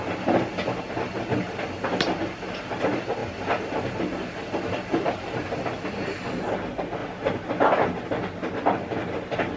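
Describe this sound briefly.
Washing machine running, with irregular rumbling and clattering.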